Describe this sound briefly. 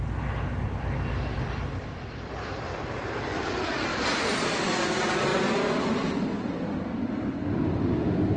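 Fixed-wing aircraft flying low overhead.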